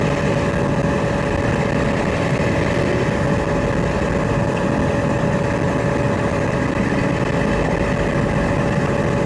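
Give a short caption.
Cat 335 excavator's diesel engine running steadily, with a constant thin tone above it.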